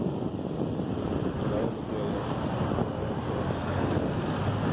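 Wind buffeting a phone microphone while riding a bicycle: a steady, dense rumble of wind noise.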